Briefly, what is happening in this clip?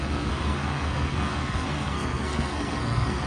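Pen-style rotary tattoo machine running steadily with a continuous motor hum as its needle cartridge works colour into the skin.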